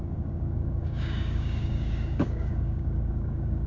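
Car engine idling, heard from inside the cabin as a steady low hum, with one sharp click a little past halfway.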